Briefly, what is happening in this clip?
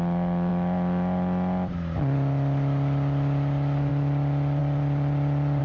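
Nissan KA24DE 2.4-litre four-cylinder running through 4-2-1 headers, a high-flow cat and an HKS Hi-Power exhaust while the car is driven.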